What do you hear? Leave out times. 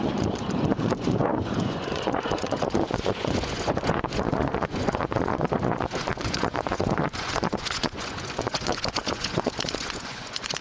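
Wind buffeting the microphone over constant rapid rattling and knocking, as a bicycle is ridden fast over a rough, rutted dirt track.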